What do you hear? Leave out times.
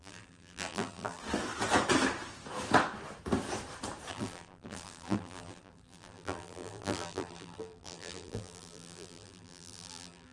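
Cardboard packaging being handled.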